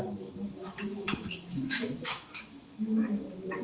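A few sharp metal clicks as a lanyard's snap hook is clipped onto the back D-ring of a full-body safety harness, with a man's voice talking over them.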